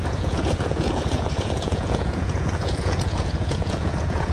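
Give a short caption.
Bajaj Pulsar NS200's single-cylinder engine running steadily under way, with tyres rolling over loose gravel and wind buffeting the microphone.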